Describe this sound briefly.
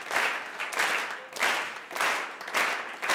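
Audience applauding.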